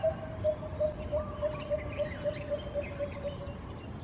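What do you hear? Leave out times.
Lesser coucal calling: a run of about a dozen deep, hollow hoots that come a little faster as the series goes on and fade away. After a short break another run begins.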